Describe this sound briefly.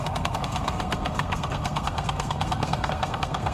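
Motorcycle engine running steadily at low revs, with a fast, even train of firing pulses over a low rumble.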